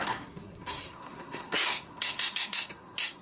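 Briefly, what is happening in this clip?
Kitchen knife chopping zucchini, the blade knocking sharply on the cutting surface: a few scattered cuts.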